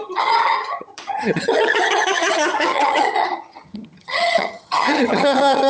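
Young girls laughing hard, in three long fits broken by short pauses.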